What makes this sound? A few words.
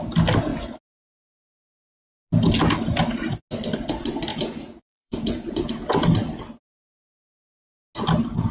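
keyboard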